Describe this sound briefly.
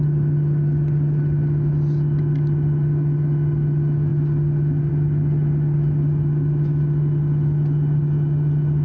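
Boeing 737-800 cabin noise while taxiing: the CFM56-7B engines at taxi power make a steady low drone with a fainter hum above it, heard from inside the cabin.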